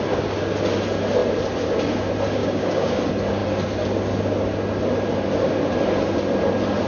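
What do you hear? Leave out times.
Steady mechanical hum and drone of a 1974 KONE traction elevator, heard from inside the cab, with a few light clicks.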